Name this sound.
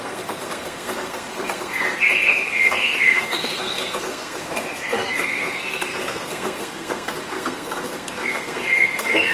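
songbird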